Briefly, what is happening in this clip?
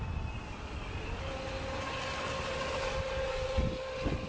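Electric motor of a WLtoys WL915 radio-controlled racing boat whining steadily at speed across the water.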